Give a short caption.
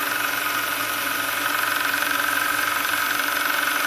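A 1x30 belt sander running steadily while a forged-nail steel letter opener blade is held against the belt for final grinding up to 400 grit.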